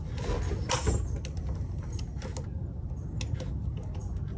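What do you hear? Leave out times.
Scattered clicks, knocks and light rattles of parts and hand tools being handled in a car engine bay while the air intake is refitted.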